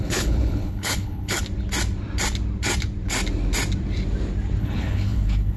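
Aerosol spray can of touch-up paint let off in short, quick puffs, about two a second, eight in all, for a light dusting coat. The puffs stop about three and a half seconds in.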